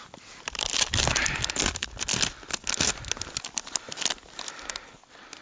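Plastic groundbait packet being opened and crinkled by hand: an irregular run of crackles and rustles, loudest early on.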